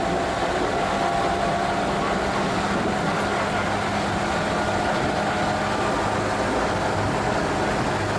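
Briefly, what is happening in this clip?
Keihan 2600-series electric train running, recorded from inside the car: a steady rumble of wheels on rail with a faint, slowly shifting motor whine.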